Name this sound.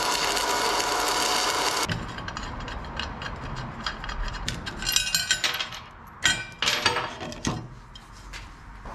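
metal parts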